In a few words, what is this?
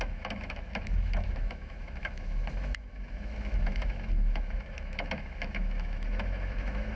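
diesel engine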